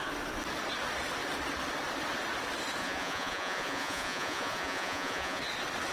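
Steady, even rushing noise of running water, as from a stream.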